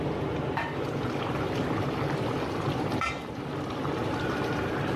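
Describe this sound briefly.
Chicken stew bubbling steadily at a simmer in a stainless steel pot.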